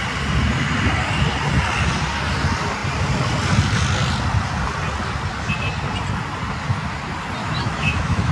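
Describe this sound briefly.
Steady road traffic noise: cars passing on a busy road in a constant wash of engine and tyre sound.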